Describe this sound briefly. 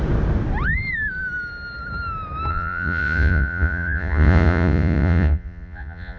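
A rider screaming on a slingshot catapult ride: short rising shrieks.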